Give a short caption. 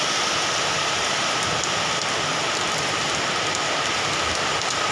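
Heavy rain pouring steadily onto wet concrete and puddles: a dense, even hiss of downpour.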